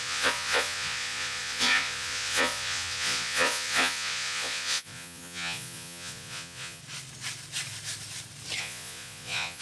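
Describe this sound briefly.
Fried rice being stirred in a wok: a metal spatula scraping and clanking against the pan over a steady sizzle of frying.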